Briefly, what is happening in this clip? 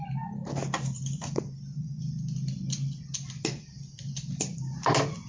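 Scattered sharp clicks and taps of hand tools, needle-nose pliers and a soldering iron, being handled against a dismantled alternator and the bench.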